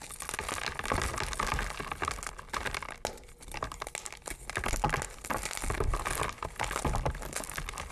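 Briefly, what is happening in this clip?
Blocks of gym chalk being snapped and crushed by hand: a run of sharp cracks as the blocks break, with dry, crunchy crumbling between them as the fragments are squeezed into powder.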